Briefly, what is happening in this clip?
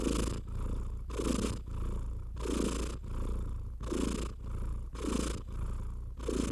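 Domestic cat purring steadily, in an even rhythm of pulses that follows its breathing in and out.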